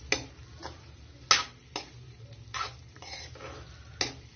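Steel spatula scraping and knocking against a kadhai as potatoes and soya chunks are stir-fried in masala, with a light sizzle. There are about seven sharp scrapes at uneven intervals over a steady low hum.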